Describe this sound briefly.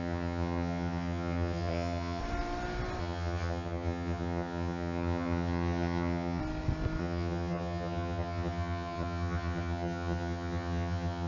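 BMW E46 M3 race car's S54 straight-six accelerating hard, heard from inside the cabin.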